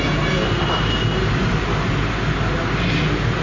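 Steady low hum and hiss of background noise from a video-conference audio feed played in a hall, with a faint voice briefly about three seconds in.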